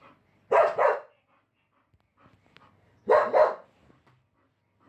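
Bull terrier barking: two quick double barks, about two and a half seconds apart.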